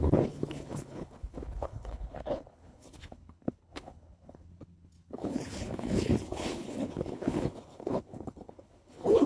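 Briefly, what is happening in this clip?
Rustling and scraping of a winter riding suit and a handheld phone being moved about, with crunching steps in snow, in short irregular spells.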